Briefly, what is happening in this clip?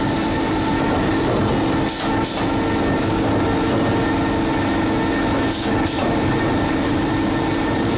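Bar-cutting machine running.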